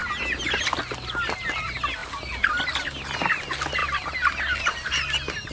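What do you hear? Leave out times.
A crowded flock of young chickens feeding at a plastic tray: a constant chatter of short chirps and clucks, over sharp clicks of beaks pecking the tray.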